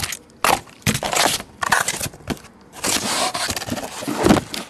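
Cardboard shipping case being opened by hand: a few sharp cardboard cracks and rustles, then a longer scraping stretch and a heavier knock near the end.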